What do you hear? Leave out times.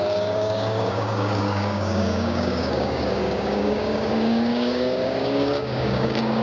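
Porsche 962 Group C race car's turbocharged flat-six at racing speed. The engine revs up through the gears and drops in pitch again on lifting off and braking for corners, again and again as the car goes round.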